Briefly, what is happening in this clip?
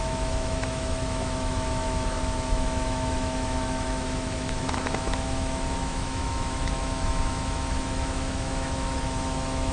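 A steady hum of several constant tones over an even hiss, unchanged throughout, with a few faint clicks.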